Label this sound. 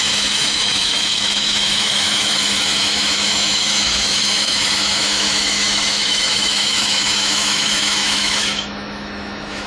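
electric motor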